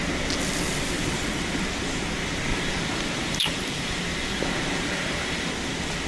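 Steady hiss of room tone, broken once by a short, sharp click about three and a half seconds in.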